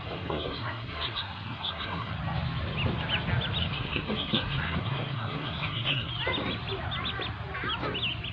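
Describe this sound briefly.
A brood of newly hatched ducklings peeping.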